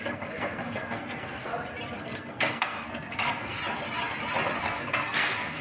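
Steel ladle stirring and scraping dal in a metal pan, with clinks of the ladle against the pan, a sharp one about two and a half seconds in. A steady hiss runs underneath.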